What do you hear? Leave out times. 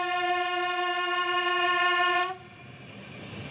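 ET2M electric multiple unit train departing: a short horn toot.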